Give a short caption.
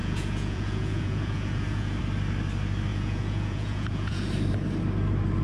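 Diesel engine of a Thaco Forland truck loaded with acacia logs, running with a steady low drone as it crawls along a rough dirt track.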